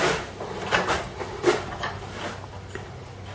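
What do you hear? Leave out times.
Irregular metallic knocks and clunks of a Bosch piezo diesel injector being handled and set in the jaws of a steel bench vise.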